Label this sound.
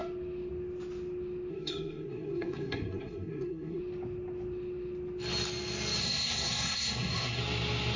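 table saw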